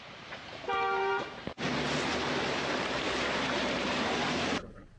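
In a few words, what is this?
car horn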